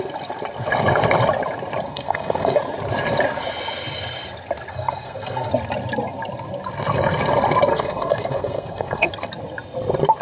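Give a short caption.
Scuba breathing underwater through a regulator.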